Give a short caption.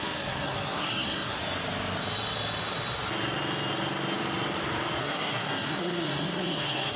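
Street traffic on flooded roads: motorcycle, car and bus engines running over a steady wash of traffic and water noise.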